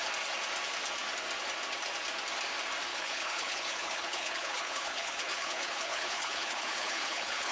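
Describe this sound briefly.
O-gauge model train of covered hopper cars rolling past on three-rail track: a steady rumble of wheels with fine, constant clicking.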